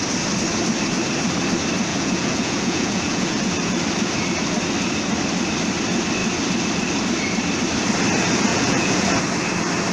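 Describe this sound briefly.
A 2011 Heidelberg Speedmaster SM 74-4 four-colour sheetfed offset printing press running, with a loud, steady, dense mechanical noise.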